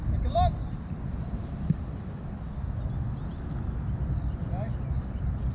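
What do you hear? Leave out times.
A football kicked on artificial turf.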